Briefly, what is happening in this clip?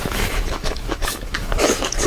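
People eating braised pork belly with rice: dense, irregular chewing and smacking, with utensils clinking and scraping against bowls and dishes.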